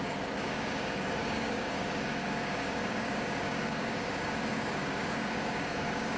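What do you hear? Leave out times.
Steady, loud drone of diesel machinery running in a ship's engine room, with an even low throbbing.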